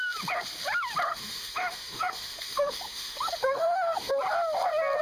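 Several beagles giving short, overlapping yips and yelps, then about two-thirds of the way through one long, steady bay sets in and holds.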